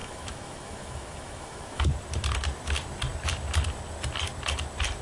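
QJ Pyraminx, a ball-bearing plastic twisty puzzle, being turned by hand: a quick run of plastic clicks and clacks, several a second, starting with one louder knock about two seconds in.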